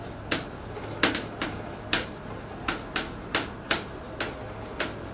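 Chalk writing on a blackboard: an irregular run of about a dozen sharp taps as the strokes of each letter strike the board.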